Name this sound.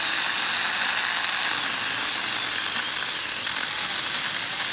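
chainsaw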